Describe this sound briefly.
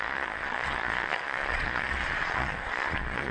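Ice skate blades scraping and carving on rink ice.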